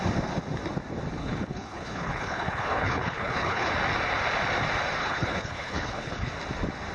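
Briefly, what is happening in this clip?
Ocean surf breaking and washing up a pebble beach, a steady rush that swells and eases as the waves come in. Wind buffets the microphone with a low, uneven rumble.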